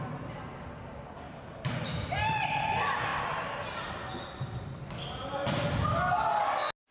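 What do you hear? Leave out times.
Volleyball game play in a reverberant sports hall: the ball is struck and bounces again and again while players' and spectators' voices shout and call out between the hits.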